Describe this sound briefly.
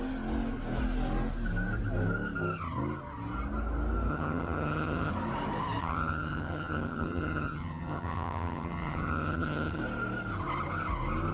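A car doing donuts on asphalt: its tyres squeal continuously.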